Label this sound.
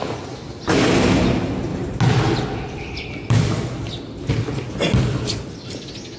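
basketball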